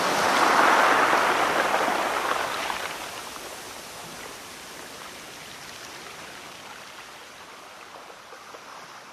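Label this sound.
ocean waves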